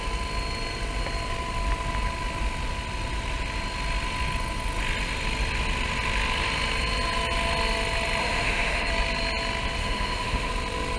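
Distant electric RC helicopter (550-size, in an Agusta scale fuselage) in flight: a faint, steady whine of motor and rotors, made of a few held tones, with a hiss that grows a little louder from about halfway as it comes nearer.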